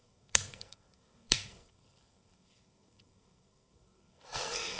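Two sharp clicks about a second apart from a utility knife at a shrink-wrapped trading-card box, then plastic wrapping crinkling near the end.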